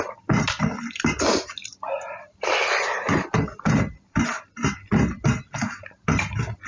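Close-miked chewing and wet mouth smacks of a man eating a mouthful of rice and curry, settling about halfway through into a steady rhythm of roughly three smacks a second.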